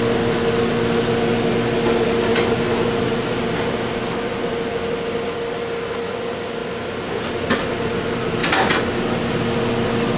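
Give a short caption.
Steady machine hum of the food truck kitchen's equipment, with scattered clinks and knocks of utensils and pans as the cook works at the range and griddle.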